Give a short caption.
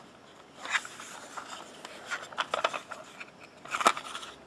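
Hard plastic toy-train display case being handled and turned over.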